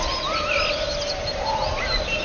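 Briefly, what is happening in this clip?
Many birds chirping and calling at once, a dense woodland chorus of short high calls over a steady lower hum.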